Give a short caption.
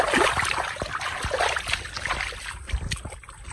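Hands scooping and splashing through shallow muddy water, with wet squelches of boots stepping in mud.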